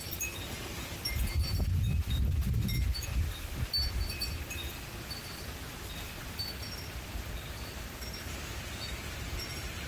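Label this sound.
wind chime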